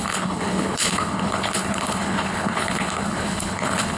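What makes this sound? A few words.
screwdriver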